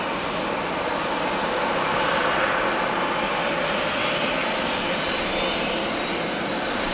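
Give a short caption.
Twin-engine jet airliner's engines running as it touches down and rolls out along the runway.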